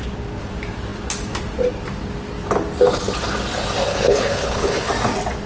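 Kitchen sink tap turned on and running for about two and a half seconds, starting about three seconds in, with a few short knocks and clicks of handling before and after it.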